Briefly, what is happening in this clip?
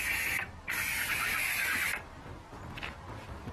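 Powder-coating gun spraying powder paint with compressed air, hissing in on-off spurts.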